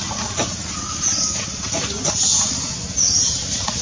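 Short high bird chirps repeating every second or two over a steady low background hum, with scattered faint clicks.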